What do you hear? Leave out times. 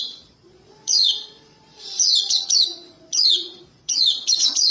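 Young white-eyes calling for their parents.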